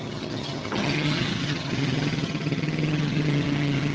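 A motorcycle engine starts about half a second in, then idles steadily.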